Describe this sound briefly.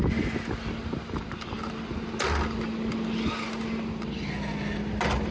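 Fantastic Fan 7350 roof vent's motor running with a steady whine.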